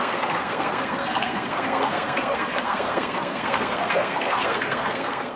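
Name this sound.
water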